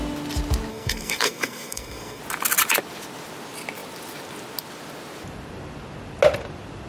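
Thin plastic cups being handled: scattered light clicks and crinkles, with a quick cluster of taps about three seconds in and one more click near the end.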